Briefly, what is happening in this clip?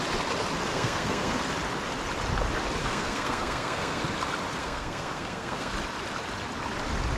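Shallow surf washing up a sandy beach, with wind noise on the microphone.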